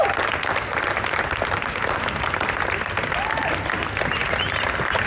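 Audience applauding for a dancer at the end of her performance: dense, irregular clapping, with a couple of short cheers from the crowd near the start and about three seconds in.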